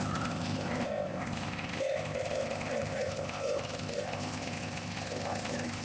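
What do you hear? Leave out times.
Power tiller's single-cylinder diesel engine running hard under load as it ploughs through deep mud, steady and loud. Voices shout over it.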